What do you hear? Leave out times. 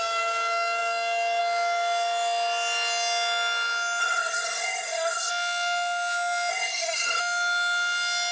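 Federal Signal 2001-SRN rotating electromechanical siren sounding its steady single tone for a test.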